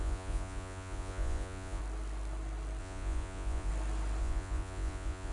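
Hot air rework gun blowing steadily with an even hum while it heats a phone board to desolder the network IC.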